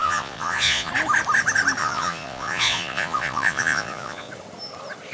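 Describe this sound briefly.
White-crested laughingthrushes calling.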